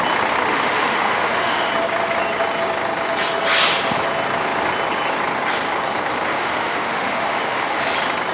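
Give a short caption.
Volvo B10M articulated bus's six-cylinder diesel running at low revs while reversing, with a reverse alarm beeping steadily and a few short sharp air-brake hisses. The engine grows gradually fainter as the bus backs away.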